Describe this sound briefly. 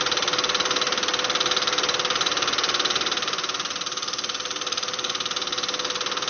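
Cine film projector running steadily: an even mechanical whir with a constant hum, unbroken throughout.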